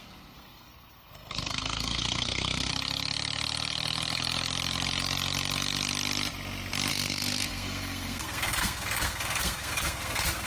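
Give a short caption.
Tractor engine running and revving.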